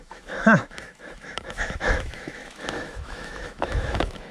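Mountain bike rolling along a dirt trail: steady tyre noise with scattered knocks and rattles from the bike over the ground, and a short falling squeak about a second in.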